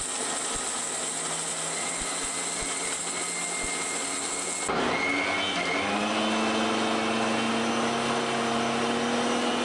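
Electric mixer grinder with a steel jar running loud and steady, grinding roasted whole garam masala spices to powder. About halfway through, the bright high hiss drops away and the motor settles into a steadier, slightly higher whine.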